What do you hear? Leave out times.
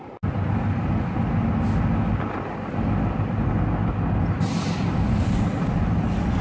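Road and engine noise of a moving vehicle.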